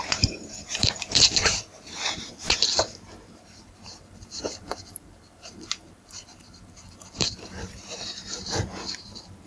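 Hands handling and working insulated wires at magnetic contactors: irregular rustling and crinkling with scattered sharp clicks, busiest in the first few seconds, with one sharp click past the middle.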